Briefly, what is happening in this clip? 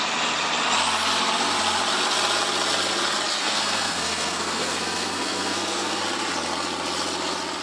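John Deere six-cylinder diesel tractors with open straight-pipe exhausts, running under load across several shots. First comes the engine of a tractor pulling a loaded tri-axle trailer, its pitch shifting.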